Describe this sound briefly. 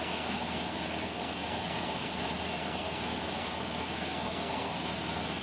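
Cessna 172's piston engine and propeller running steadily in flight, heard inside the cabin.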